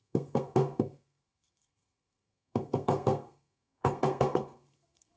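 A glitter container being tapped to shake out glitter: three quick bursts of four or five hollow knocks, each burst with a short pitched ring.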